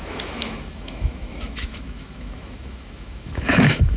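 Domestic cat giving one short, sharp hiss near the end, with a low snort-like edge, after a few light clicks and rustles.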